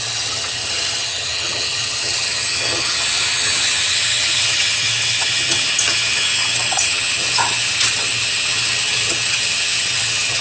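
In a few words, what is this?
card reader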